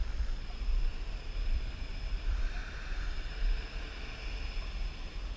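Wind buffeting the microphone in a gusty low rumble, with the faint buzz and whine of the Parrot AR.Drone 2.0 quadcopter's four propellers over it, growing a little louder about halfway through.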